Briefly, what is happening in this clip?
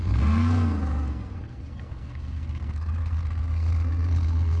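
Formula Offroad buggy's engine running steadily.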